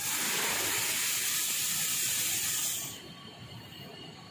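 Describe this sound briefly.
Crane clamshell grab opening over a hopper and dumping its load of wood chips.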